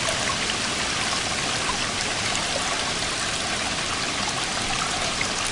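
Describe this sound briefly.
Shallow rocky stream running over stones and small cascades: a faint, steady rush of water with small splashes.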